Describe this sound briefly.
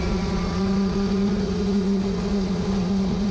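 IAME cadet kart's 60cc two-stroke engine at racing speed, heard onboard.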